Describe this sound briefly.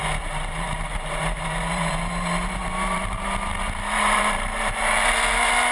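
Suzuki GSX-R1000's inline-four engine heard from a camera on the bike at speed, over steady wind rush.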